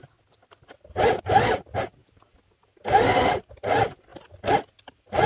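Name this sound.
sewing machine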